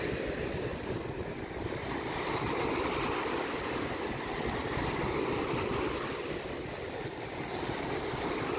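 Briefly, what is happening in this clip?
Ocean surf.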